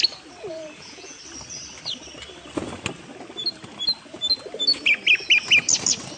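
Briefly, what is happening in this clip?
Domestic pigeons cooing low in a loft, overlaid by several bursts of rapid, high-pitched chirping notes from birds.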